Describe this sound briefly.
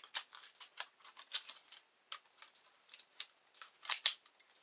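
Small scissors snipping through thin, stiff clear plastic blister packaging, in irregular bursts of snips and crackling separated by short pauses, while a propeller is cut from it.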